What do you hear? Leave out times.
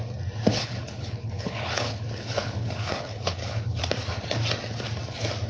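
A utensil stirring a thick mix of sugar and coconut oil for a sugar scrub in a bowl: continuous gritty scraping with many small clinks against the bowl.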